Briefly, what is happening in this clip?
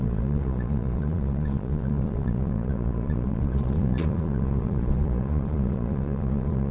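Steady low rumble of a car's engine and tyres heard from inside the cabin while driving.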